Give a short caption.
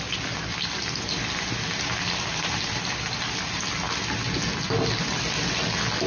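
Sliced onion sizzling and crackling in hot ghee and oil in a kadhai. The sizzle starts suddenly as the onion hits the hot fat.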